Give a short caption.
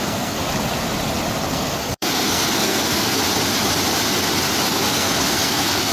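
Shallow stream water flowing steadily.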